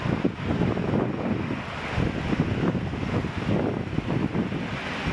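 Wind buffeting the microphone in irregular gusts over a low, steady rumble of jet engines from an airliner on final approach.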